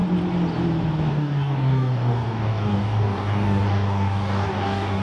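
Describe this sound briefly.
Lamborghini Aventador SV's V12 engine running low and steady as the car rolls past.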